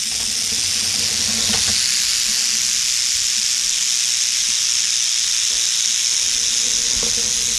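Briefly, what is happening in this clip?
Timber rattlesnake shaking its rattle: a steady, high, dry buzz that goes on without a break.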